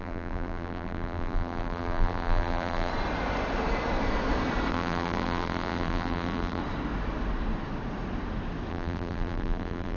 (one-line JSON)
{"title": "Santa Barbara, Lviv, Lvivska oblast, Ukraine - Cars and people on Sunday morning during covid lockdown", "date": "2020-04-12 09:10:00", "description": "This is a week before Easter in the eastern church, and the Easter in the western church. There are some people walking around in masks, cars passing by. Light wind.\nRecorded using ZOOM H1 with a self-made \"dead cat\".", "latitude": "49.78", "longitude": "24.06", "altitude": "338", "timezone": "Europe/Kiev"}